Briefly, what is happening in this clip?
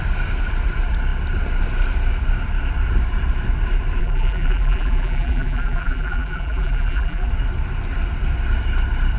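Steady engine drone of a large container ship and the harbour tug working alongside it as they pass close by: a low rumble with a steady high whine over it. Wind buffets the microphone.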